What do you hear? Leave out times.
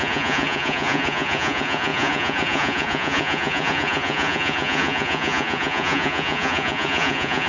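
Single-cylinder stationary diesel engine running steadily, belt-driving a flywheel chaff cutter that chops green fodder as it is fed in, in a fast, even rhythm.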